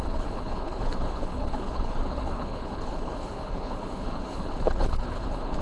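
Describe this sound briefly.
Jeep engine running at low speed as it crawls over a rough forest trail, a steady low rumble with scattered knocks and rattles.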